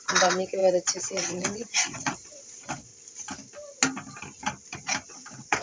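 Metal spatula stirring thick masala and cream in a kadai, scraping and clinking against the pan in a quick, irregular run of clicks.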